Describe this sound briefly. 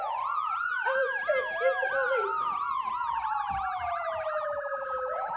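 Several emergency-vehicle sirens sounding at once.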